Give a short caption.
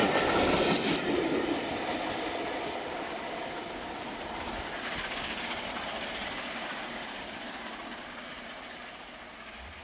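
Coaches of a passing steam-hauled train rumbling and clattering over the rails.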